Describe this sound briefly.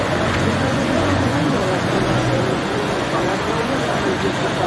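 Busy street ambience: steady road traffic with people talking nearby.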